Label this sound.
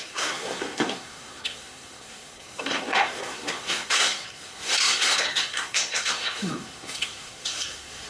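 metal tools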